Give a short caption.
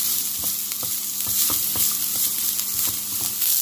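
Shredded cabbage and sliced bell peppers sizzling as they fry in oil in a non-stick frying pan, with a wooden spatula scraping and clicking against the pan as they are stirred.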